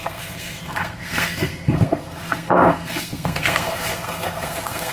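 Wire whisk stirring cake batter in a plastic bowl: faint scattered clicks and scrapes, with one sharper tap a little under three seconds in.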